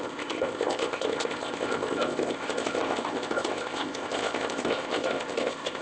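Electric hand blender running in a steel pot of yogurt, its motor humming under the wet churning and sloshing of the yogurt being blended smooth.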